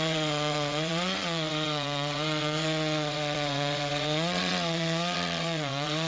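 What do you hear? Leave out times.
Gas chainsaw running at full throttle, cutting through the trunk of a large tree, its pitch dipping again and again as the chain loads in the cut.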